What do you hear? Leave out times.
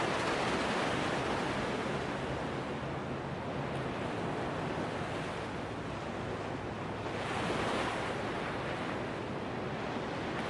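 Ocean surf breaking and washing up a sandy beach, rising and falling in slow swells.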